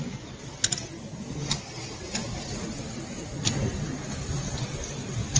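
A hiker's footsteps on a road: a low, uneven scuffing rumble with about six sharp clicks, roughly a second apart.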